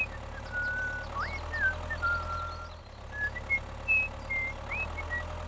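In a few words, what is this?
tractor engine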